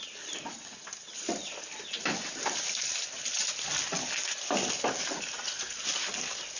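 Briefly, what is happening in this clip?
Several goats chewing and tearing long green leafy fodder, with crunching, crackling bites and the rustle of leaves being pulled from the trough, in quick irregular bursts throughout.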